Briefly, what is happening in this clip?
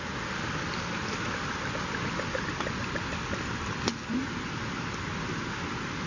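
Water pouring from a canteen into a stainless steel pot of dried potato slices, over the steady rush of a nearby stream.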